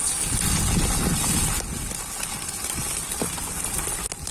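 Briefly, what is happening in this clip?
Eggs frying with sausage in a pan over a campfire: steady sizzling, with frequent sharp pops and crackles from the spitting fat and the burning wood.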